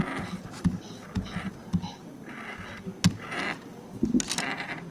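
Typing on a laptop keyboard: irregular, quick key clicks.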